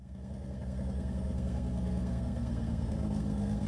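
An engine idling steadily, rising in over the first half second.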